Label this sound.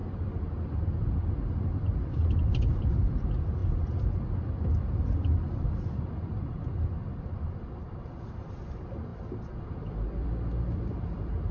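traffic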